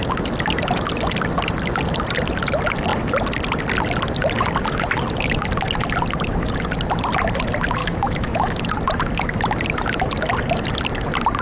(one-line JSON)
{"title": "Rice University, Main St, Houston, TX, USA - that laughter/broken water main", "date": "2013-10-09 23:58:00", "description": "Water burbling up from a broken water main and flowing out of a crack in pavement. Background sound of a automatic sprinkler aimed into a garden enclosed by heavy cloth sunscreens.\nSony PCM D50", "latitude": "29.72", "longitude": "-95.40", "altitude": "20", "timezone": "America/Chicago"}